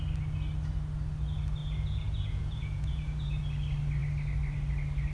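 A songbird singing a long run of quick, short notes that step between two pitches and close in a faster trill, over a steady low hum.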